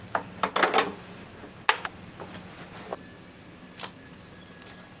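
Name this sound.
hand tool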